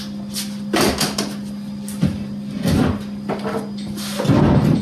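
Scattered knocks and clatter of parts being handled and set down while a big-screen Toshiba TheatreView TV is taken apart, at irregular times, with the loudest, deepest thump near the end.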